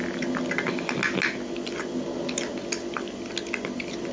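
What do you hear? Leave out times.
A cat chewing dry kibble: sharp crunches that come in irregular clusters of a few bites at a time, over a steady low hum.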